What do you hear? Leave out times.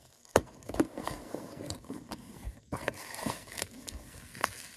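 A cardboard mailer box being opened and a phone pulled out of bubble wrap and unwrapped: crinkling plastic and cardboard scuffs with sharp clicks.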